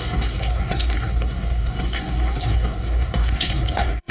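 Thick coconut milk pouring from a carton into a pan of simmering curry, with soft liquid bubbling and dripping over a steady low hum; a couple of clicks near the end.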